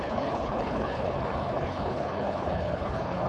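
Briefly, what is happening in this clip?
Freight train of autorack cars rolling past, a steady rumble of steel wheels on the rails with faint humming tones from the wheels that drift slightly in pitch.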